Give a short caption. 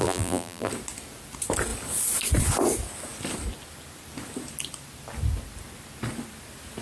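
Mostly near silence, broken by faint scuffs and soft knocks of someone moving about with a handheld camera.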